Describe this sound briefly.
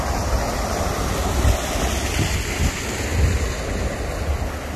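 Outdoor street ambience.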